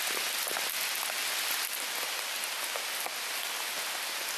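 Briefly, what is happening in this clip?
Steady rain falling, with many individual drops ticking on fallen leaves and a tent fly.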